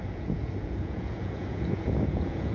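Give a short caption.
Wind buffeting the microphone with a gusty low rumble. Under it, a fishing boat's engine drones steadily.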